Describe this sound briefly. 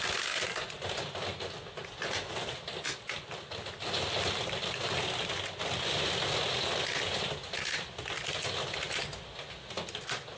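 Commodore Amiga A500 keyboard being typed on, its keys pressed in quick succession to test that each one registers after the keyboard controller chip was replaced. It is a dense run of clacking keystrokes.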